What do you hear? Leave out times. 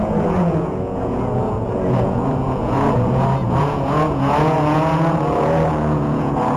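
Several rear-wheel-drive banger racing cars running hard around the track, their engines overlapping and rising and falling in pitch as they rev through the bend.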